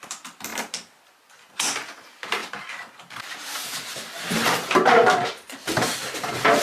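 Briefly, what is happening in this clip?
Unboxing a glass aquarium: scattered clicks and snaps as the plastic packing straps are cut.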